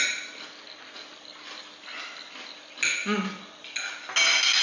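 Metal knife and fork clinking and scraping on ceramic dinner plates while eating, with a sharp clink just after the start and louder scraping near the end.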